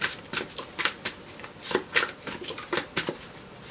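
A deck of tarot cards being shuffled by hand, one packet fed onto the other in a run of short card slaps and riffles, about three a second and unevenly spaced.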